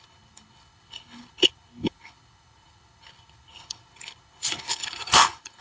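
Handheld hole punch closing through cardstock: faint paper handling, then rustling and one sharp, loud snap of the punch about five seconds in, followed by a brief rustle of the card.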